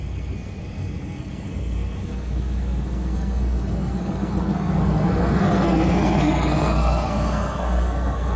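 A road vehicle passing close by on the highway, building to its loudest about six seconds in and then fading. A steady low rumble runs underneath.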